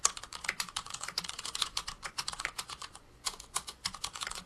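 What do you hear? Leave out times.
Continuous typing on a Das Keyboard 4 mechanical keyboard with Cherry MX Brown switches and stock ABS keycaps: a dense stream of keystroke clicks and clacks, broken by a few short pauses.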